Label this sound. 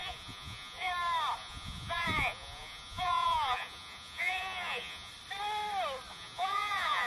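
rocket launch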